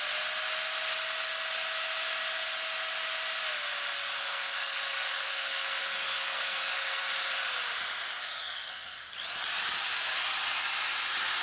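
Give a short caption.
Bare vacuum-cleaner motor running on 110 V mains, a loud high whine over a rushing noise. Its pitch steps up and down as it is switched between low and high speed.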